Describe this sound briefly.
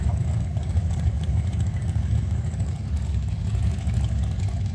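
Drag-race car engines running steadily at low revs with a loud, deep rumble, between the burnout and the launch.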